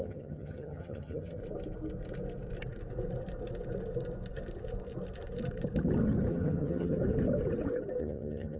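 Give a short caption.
Underwater sound picked up through a GoPro housing on a scuba dive: a steady muffled noise.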